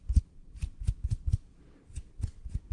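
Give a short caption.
Close-up hand sounds right at a microphone.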